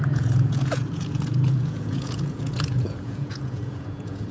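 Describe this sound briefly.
Tabby cat eating cat food, with scattered crisp crunches and clicks as it chews.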